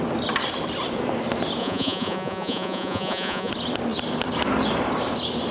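A small bird chirping over and over, about twice a second, over a steady low hum, with a few faint clicks.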